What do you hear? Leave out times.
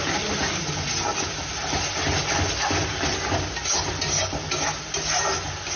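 Chopped onions and ground spice masala sizzling as they fry in oil in a metal kadai. A steel spatula stirs them, with repeated scrapes and clicks against the pan.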